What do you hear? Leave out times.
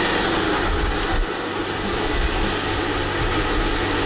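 Kubota combine harvester's diesel engine running steadily under harvesting load, a low hum with the whine of its working machinery.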